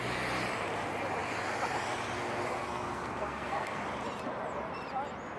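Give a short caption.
Busy city street ambience: a steady hum of traffic and engines under the murmur of passers-by talking.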